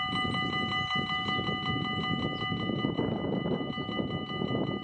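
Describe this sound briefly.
Dutch level-crossing warning bells ringing rapidly and steadily while the crossing is closed.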